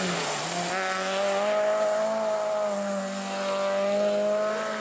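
Rally car engine held at high revs as it drives flat out on a loose gravel stage, its pitch rising and dipping slightly.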